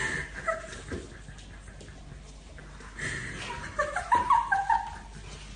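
Pug puppy giving short high-pitched barks and whines in two bursts: a few calls right at the start, then a run of several quick calls from about three seconds in.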